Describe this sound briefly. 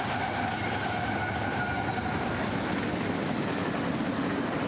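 Double-stack intermodal freight train's well cars rolling past, steel wheels on rail making a loud, steady rolling noise.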